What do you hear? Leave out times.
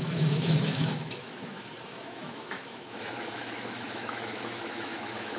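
Fish curry bubbling in a kadai over a gas burner, with a steady hiss.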